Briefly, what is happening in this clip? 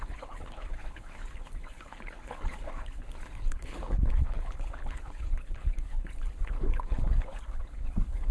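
Canoe being paddled through calm water: a handful of paddle strokes swishing in the water.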